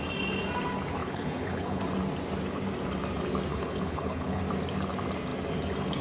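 A pot of thick beef kosha curry simmering, with a steady low bubbling and faint popping from the sauce, over a low steady hum.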